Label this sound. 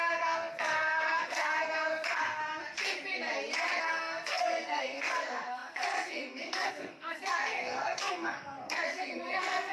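clapping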